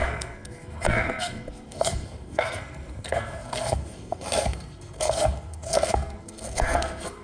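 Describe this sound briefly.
Kitchen knife slicing a fennel bulb into wedges on a wooden cutting board.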